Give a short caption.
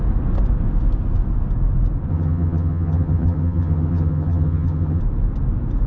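Car engine and road rumble from inside the cabin while driving.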